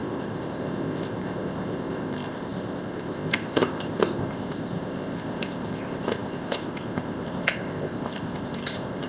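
Eating rice and curry by hand: wet squelching of fingers mixing the food on the plate and chewing, with scattered short clicks and smacks over a steady hiss.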